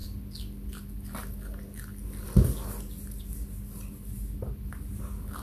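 Baby macaque chewing, with a scatter of small mouth clicks. A single dull thump comes a little under two and a half seconds in.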